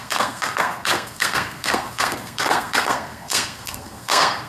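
Irregular sharp hand claps, about three to four a second, with one louder clap a little after four seconds in.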